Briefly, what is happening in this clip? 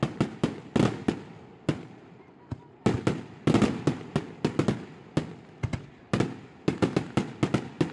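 Fireworks display: aerial shells bursting in rapid volleys of sharp bangs, in clusters separated by short gaps.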